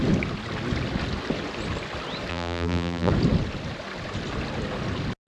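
Brook running steadily over stones, with wind gusting on the microphone in low swells.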